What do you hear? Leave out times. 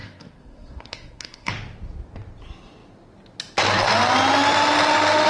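A few scattered clacks as ice cubes go into the mixer jar and the lid is fitted.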